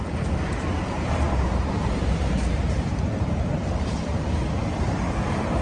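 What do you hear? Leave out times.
Steady city traffic ambience: a continuous deep hum of vehicles with an even hiss over it.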